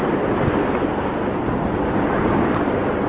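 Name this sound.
wind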